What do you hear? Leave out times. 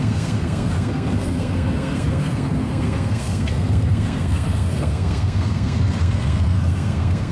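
Double-stack intermodal well cars rolling past on the rails: a steady rumble and clatter of steel wheels.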